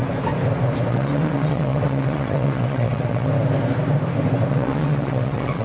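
Interior running sound aboard a JR Kyushu 415-series electric train, recorded in motor car MoHa 414-126: a steady, even rumble of the train rolling along the line.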